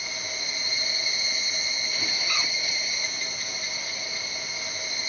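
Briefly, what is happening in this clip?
Fairy pitta alarm call.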